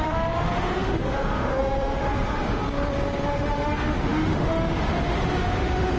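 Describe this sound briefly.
Suzuki Hayabusa's 1340 cc inline-four accelerating hard.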